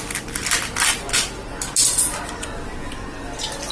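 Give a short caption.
Crinkling and clicking of a plastic milk pouch being handled.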